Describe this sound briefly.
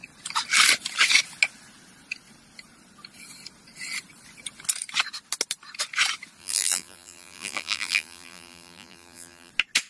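Wooden mallet striking a steel chisel into a thick wooden disc.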